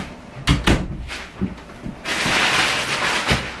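An interior door being handled and pushed shut, with a few sharp knocks and clicks in the first two seconds. A second or so of close rustling follows past the middle, then one more knock.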